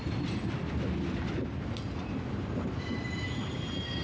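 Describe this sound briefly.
Norfolk Southern work train cars rolling past, with a steady rumble and the click of wheels over rail joints.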